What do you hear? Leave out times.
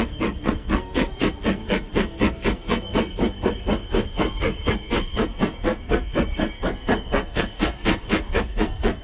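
Steam locomotive working hard.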